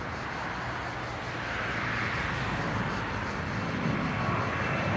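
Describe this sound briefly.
Jet airliner engines running: a rumble that swells to its loudest.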